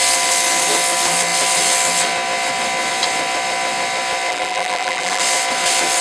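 A 2000 psi pressure washer running steadily, with a whining pump and motor under the rushing hiss of its water jet striking wet deck boards. The hiss of the spray eases off about two seconds in and comes back near the end.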